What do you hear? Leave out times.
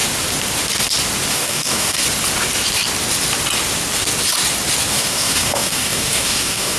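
Paper crinkling and crackling between the fingers as a narrow folded paper strip is pinched and creased. Soft, scattered crackles.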